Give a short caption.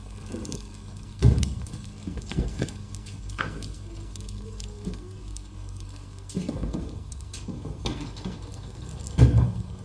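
Kitchen work: scattered sharp knocks and clinks of pots and utensils over a faint steady hiss.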